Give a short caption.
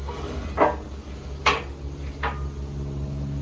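Metal clanks and knocks from an old Gannon rollover box blade being turned over by hand on its pivot, the steel box and scarifier frame knocking as they swing round. About a dozen irregular knocks.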